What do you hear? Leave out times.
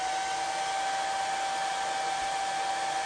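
Handheld hair dryer switched on.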